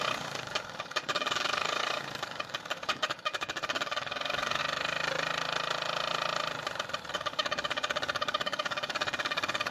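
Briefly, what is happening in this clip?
Motorcycle engine idling with its exhaust blowing through plastic toy trumpet horns fitted over the silencer outlet, which change the exhaust note. A rapid, even pulsing with a steady high tone over it, rising and falling in loudness a few times.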